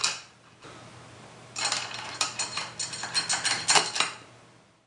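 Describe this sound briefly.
Small steel bolts and an aluminium joining strip clinking and scraping against aluminium extrusion profiles as they are set in place by hand. The sound comes in two bursts of light metallic taps.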